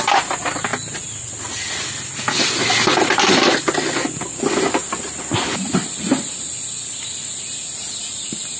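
Steady, high-pitched insect chorus in forest, with irregular rustling and knocking handling noises, loudest about two and a half to three and a half seconds in.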